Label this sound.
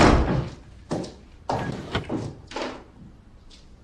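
door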